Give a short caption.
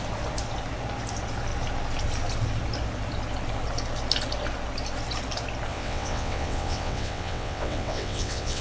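A thin stream of diluted liquid fertilizer trickles from a watering spout on a plastic bottle into potting soil.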